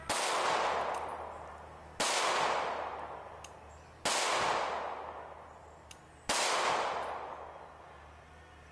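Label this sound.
pistol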